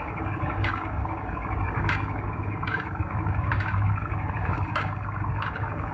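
Steady low engine hum with a few short, sharp clicks over it.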